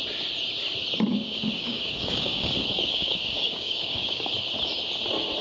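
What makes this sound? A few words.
chicks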